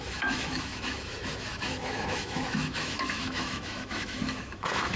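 Cloth rubbing boiled linseed oil onto an ash bowl turning on a wood lathe: a soft, steady rubbing, with a sharp knock near the end.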